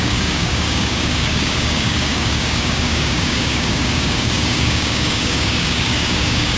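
Steady workshop background noise: an even hiss with a low hum beneath it, with no distinct events.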